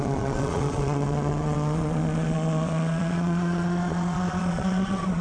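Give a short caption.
Racing kart engine at full race pace, heard from on board the kart: the revs climb along the straights and drop away for the corners.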